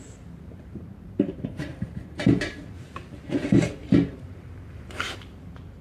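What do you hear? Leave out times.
Soft knocks and rustles as a person shifts on a metal-legged stool.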